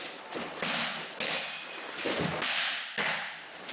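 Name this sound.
kick shield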